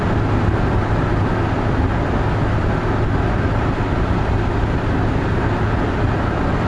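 Steady road noise heard inside a car's cabin while driving at highway speed, with a constant low hum underneath.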